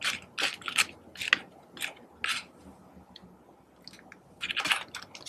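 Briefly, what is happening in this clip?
Spatula scraping and crumbling pressed glitter eyeshadow out of its palette pans: irregular crisp, crunchy scratching and clicking, coming in quick clusters with short pauses between them.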